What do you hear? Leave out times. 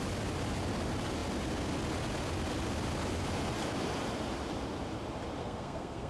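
H5 series Shinkansen passing at high speed.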